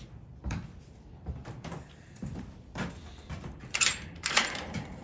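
A wooden loft door being handled and opened by its metal latch: scattered knocks and clicks, with two louder scrapes a little after three and a half seconds in.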